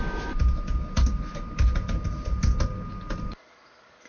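Typing on a laptop keyboard: a quick, irregular run of key clicks with some softer thuds, cutting off abruptly shortly before the end.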